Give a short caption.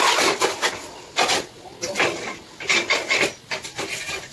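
Hand back saw cutting across a thick fallen tree branch in rapid back-and-forth strokes.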